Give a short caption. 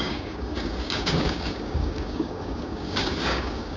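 Plastic bags rustling and crinkling in a few short bursts as kittens climb and scrabble over them.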